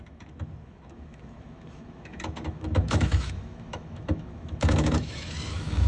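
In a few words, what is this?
impact driver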